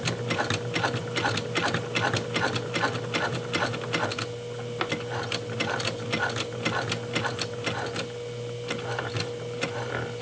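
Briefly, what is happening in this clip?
Straight-stitch home sewing machine running steadily as it stitches through layers of denim: the motor hums under rapid, even needle clicks.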